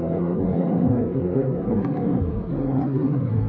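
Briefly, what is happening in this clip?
Volkswagen Golf GTI's 2.0-litre four-cylinder engine heard from inside the cabin, first pulling steadily.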